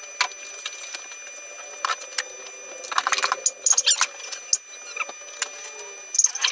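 Metal hand tools and parts clinking and rattling as a two-stroke motorcycle is taken apart, with scattered sharp clicks and two clusters of quick clicks, about two and a half seconds in and again near the end.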